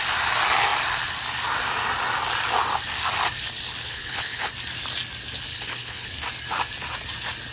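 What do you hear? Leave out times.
Garden hose spray nozzle jetting water onto a concrete pad, spattering over a pair of rubber slides and bare feet as they are rinsed off.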